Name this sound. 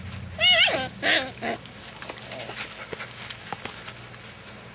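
puppy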